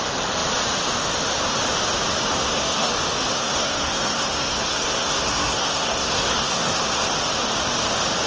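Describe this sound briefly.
Small waterfall on a rocky mountain stream: whitewater pouring over boulders in a loud, steady rush.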